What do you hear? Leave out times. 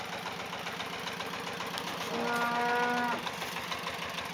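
Korean walking tractor (power tiller) towing a trailer, its single-cylinder diesel engine chugging with a rapid, even knock that grows steadily louder as it approaches.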